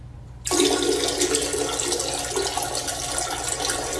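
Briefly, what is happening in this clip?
Toilet flushing.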